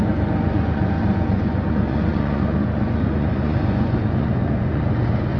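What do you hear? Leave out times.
Canadian Pacific freight train passing: diesel locomotive engines running with a steady low hum over the continuous rumble of the wagons on the rails.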